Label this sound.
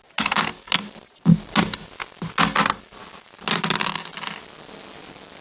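backgammon pieces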